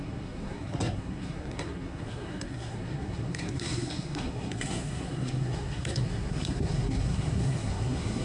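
Scattered light clicks and taps of a diecast metal model car being handled and its opening doors worked, the sharpest click about half a second in, over a steady low hum.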